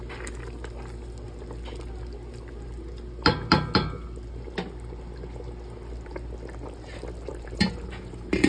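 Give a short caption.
A wooden spoon stirring chunks of beef in a simmering pot, with scattered knocks of the spoon against the pot.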